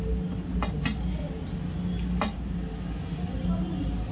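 A few light clicks and taps as bread slices are rolled around the banana filling by hand on a steel plate, over a steady low hum.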